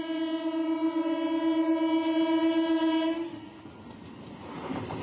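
Electric multiple-unit train's horn sounding one long steady blast of about three and a half seconds. Near the end, the rumble of the approaching train rises.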